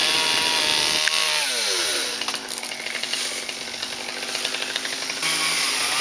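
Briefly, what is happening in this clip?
Chainsaw cutting wood up in a tree, its engine running throughout and revving up and falling back several times.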